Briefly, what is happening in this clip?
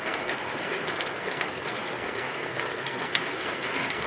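Steady rain falling, a dense patter of drops on surfaces.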